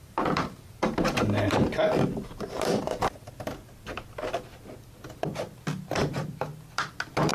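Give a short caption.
Scissors cutting stiff clear plastic packaging, the sheet crackling and snapping as it is cut and handled.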